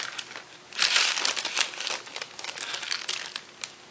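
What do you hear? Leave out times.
Clear plastic bags around model-kit runners crinkling and tearing as they are opened and handled, in bursts that thin out.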